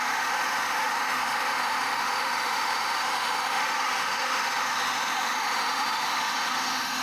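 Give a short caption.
A Harbor Freight electric heat gun blows hot air onto faded black plastic, a loud, steady fan whir with a steady hum.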